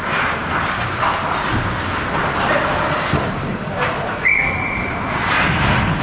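Hockey game play: a steady noisy haze of rink sound with sharp knocks of sticks and puck, and one short referee's whistle blast about four and a half seconds in.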